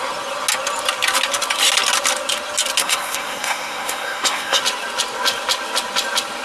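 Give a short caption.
Light clicking and clattering of tools and small parts being handled on a workbench.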